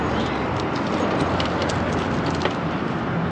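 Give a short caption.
Steady outdoor street noise: an even rush with a faint low hum that comes and goes and a few light clicks.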